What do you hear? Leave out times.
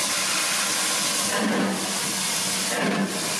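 LMS 4F 0-6-0 steam locomotive No. 43924 hissing steadily from its open cylinder drain cocks.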